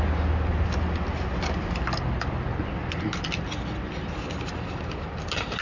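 Small motorized display turntable running with a low, steady hum that slowly fades, along with scattered light clicks. A short cluster of louder clicks comes near the end.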